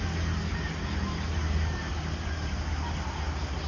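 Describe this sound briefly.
Outdoor evening ambience: a faint, steady high insect chorus over a steady low rumble.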